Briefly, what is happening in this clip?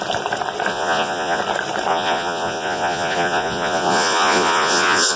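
Thick tamarind-and-onion curry simmering in a steel pan, bubbling and popping softly.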